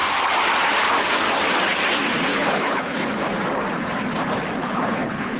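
BAE Hawk jets' Adour turbofans in a display flypast: a loud, steady jet noise that holds evenly throughout.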